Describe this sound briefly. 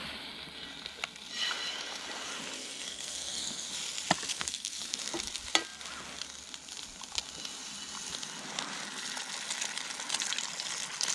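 Bacon fat sizzling in a cast-iron skillet over a small wood stove, with occasional clicks of metal tongs against the pan.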